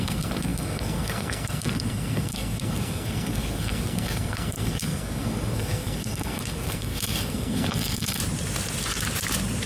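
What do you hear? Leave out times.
Nylon fishing net and dry grass rustling and crackling as fish are pulled out of the net by hand, with scattered sharp clicks over a faint steady low rumble.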